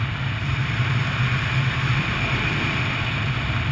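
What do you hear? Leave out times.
Wind rushing over a helmet-mounted camera's microphone during a parachute descent under an open canopy: a steady rush with a low rumble that swells slightly a few times.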